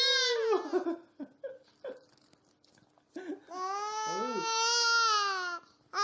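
A nine-month-old baby's long, drawn-out vocal cries, three in all: one trailing off about half a second in, then two more of about two seconds each.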